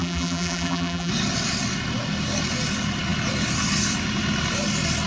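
Farm tractor's diesel engine running steadily as it drives across a field, with a recurring high hiss every half second or so.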